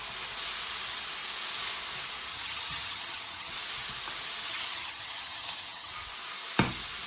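Vegetables and garlic frying in hot oil in a pan while being stir-fried: a steady sizzling hiss, with one sharp knock about six and a half seconds in.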